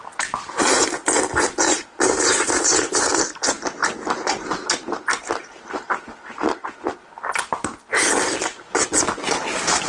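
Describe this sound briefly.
Close-up eating sounds: wet chewing, sucking and lip-smacking on chicken feet in a spicy sauce, with many sharp mouth clicks.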